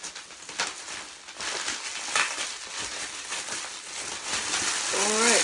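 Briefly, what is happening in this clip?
Brown paper mailing envelope being handled and rummaged.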